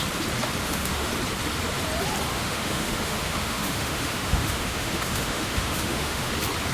Bogotá, Colombia - Colegio campestre Jaime Garzón
At a rural school farm in the company of a few sheep and a tiny brook.
For better audio quality and other soundfield recordings visit
José Manuel Páez M.